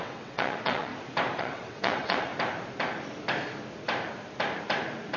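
A marker pen tapping and scraping on a whiteboard as words are handwritten: irregular sharp clicks, about two or three a second, each dying away quickly.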